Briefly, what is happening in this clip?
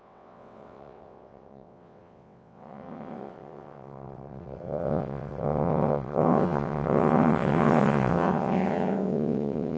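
Ford Escort Mk2 rally car's Cosworth BDA four-cylinder engine at full throttle, heard approaching. It revs up again and again.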